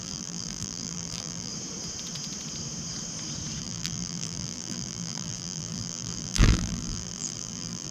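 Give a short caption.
Steady high-pitched chorus of insects.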